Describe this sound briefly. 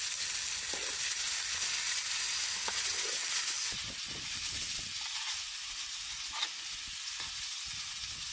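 Mushrooms frying and sizzling in oil in a shallow metal pan over a wood fire, a steady hiss with occasional clicks of a spoon stirring against the pan.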